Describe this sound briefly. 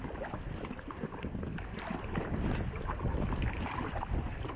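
Strong wind rumbling on the microphone over water splashing and slapping around an inflatable kayak being paddled into the wind, with irregular splashes throughout.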